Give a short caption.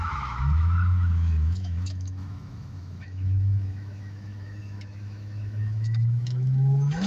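Car engine revving up and down again and again while the tyres squeal in long slides as the car drifts, heard from inside the cabin.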